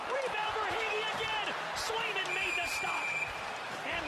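Ice hockey game sound: voices over arena noise with a few sharp knocks, then a referee's whistle blown as one steady high tone lasting about a second and a half near the end.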